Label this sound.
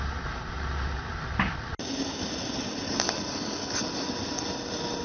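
wood fire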